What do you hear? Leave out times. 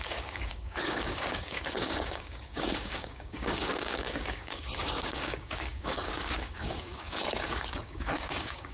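Footsteps crunching through dry leaf litter and twigs on a forest floor, with leaves rustling.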